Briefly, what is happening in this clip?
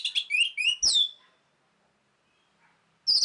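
Orange-headed thrush singing loudly in short bursts of rapid, sweeping, high notes, about nine phrases with brief pauses between.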